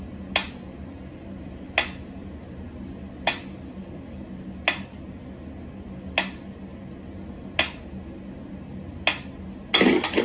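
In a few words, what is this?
metronome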